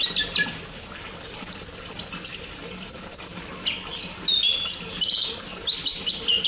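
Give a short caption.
Chestnut-capped thrush (anis kembang) singing without pause: a fast, varied run of high chirping notes with quick rising and falling glides.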